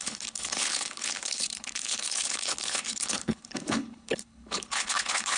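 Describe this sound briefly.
Foil wrapper of a Kinder Surprise chocolate egg crinkling and tearing as it is unwrapped by hand, in two long stretches.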